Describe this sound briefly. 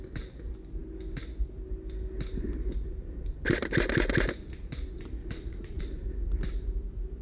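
Airsoft replica gunfire in woodland: scattered sharp clicks of shots and BB strikes.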